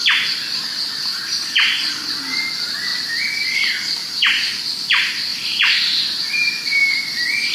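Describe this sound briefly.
Birds calling with many short, sharp whistled notes and some warbling phrases, repeated throughout, over a steady high-pitched drone of insects.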